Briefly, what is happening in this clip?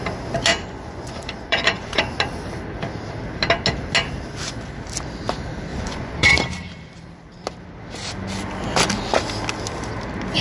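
Steel lug wrench clinking and knocking against the wheel's lug nuts as they are loosened one by one: irregular sharp metallic clicks.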